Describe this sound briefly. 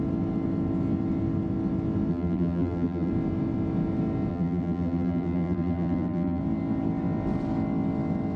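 Steady drone of a Boeing 767-300's twin jet engines heard inside the cabin: a loud, even rush with several constant hum tones.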